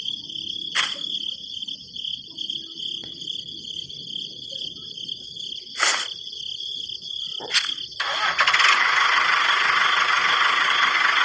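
A few light knocks as small toy pieces are set down, over a steady high chirring like crickets; about eight seconds in, a steady motor running noise starts and keeps on, louder than everything before it.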